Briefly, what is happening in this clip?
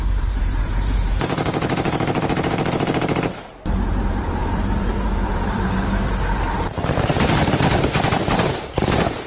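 Close-range automatic rifle fire from several shooters. It runs almost without pause.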